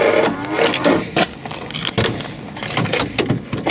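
A van's front door being opened and someone climbing into the cab: rustling and knocks, with one sharp slam about two seconds in as the door shuts, and a few clicks near the end.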